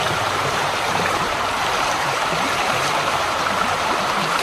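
Shallow creek running steadily over rocks, an even rushing of water.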